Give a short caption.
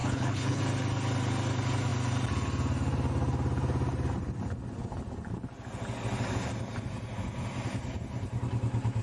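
A vehicle engine running close to the microphone.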